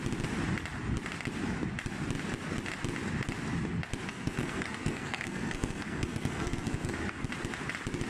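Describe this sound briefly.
Dense, continuous barrage of firecrackers and ground-launched fireworks going off in the street.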